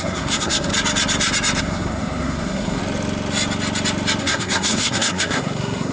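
Food sizzling and crackling on a Blackstone flat-top griddle, the crackle thinning out about one and a half seconds in and again near the end, over a steady low hum.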